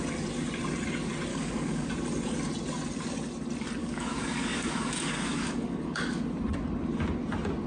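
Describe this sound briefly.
Hot pasta water pouring and splashing from a steel pot through a colander into a stainless steel sink as boiled pasta shells are drained, with a few short knocks along the way.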